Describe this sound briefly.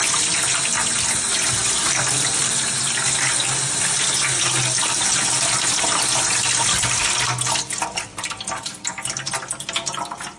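Water from a tap pouring onto wisteria petals in a woven bamboo sieve as they are rinsed and stirred by hand.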